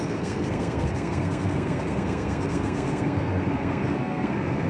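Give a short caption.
Graphite pencil scratching on drawing paper as a portrait is shaded, over a steady background hiss and low hum.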